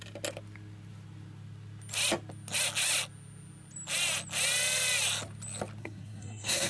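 Compact power screwdriver with a long bit driving a screw into a PVC handrail bracket, in four short bursts, the longest about a second and a half, snugging the screw down. The motor's pitch rises and falls within that longest burst.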